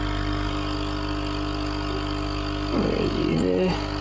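Steady electrical hum of aquarium equipment, several steady tones with no rhythm. A short stretch of a man's voice, too brief to make out, comes in about three seconds in.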